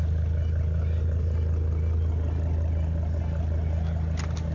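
Evotech-tuned Audi RS6's twin-turbo V10 running steadily at idle through its oval twin-tip exhaust, a deep even drone with no revving. Two short clicks sound about four seconds in.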